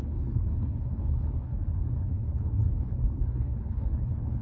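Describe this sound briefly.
Car interior road noise while driving: a steady low rumble of engine and tyres heard through the closed cabin.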